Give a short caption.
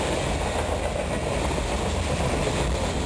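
Freight train passing close at a grade crossing. A diesel locomotive's engine hums as it nears.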